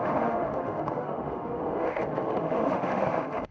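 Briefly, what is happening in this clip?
Skateboard wheels rolling on an asphalt path.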